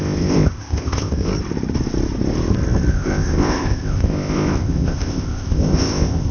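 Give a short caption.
Gas Gas TXT Racing two-stroke trials motorcycle engine running throughout, revving up and down as the bike climbs over rocks.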